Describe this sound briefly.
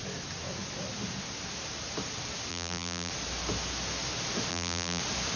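Steady hiss of the recording's own background noise, slowly growing louder, with a few faint clicks scattered through it.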